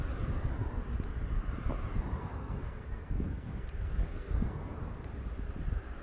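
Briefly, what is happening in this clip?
Wind rumbling on the microphone of a moving bicycle, with tyre noise on asphalt.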